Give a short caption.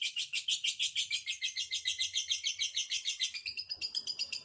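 Lovebird calling: a string of separate sharp, high chirps.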